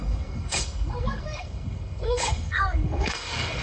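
Consumer fireworks popping: three sharp cracks, the last, about three seconds in, the loudest.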